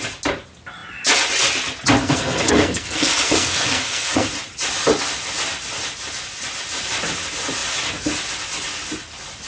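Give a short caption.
Kitchen handling noises: a few sharp knocks.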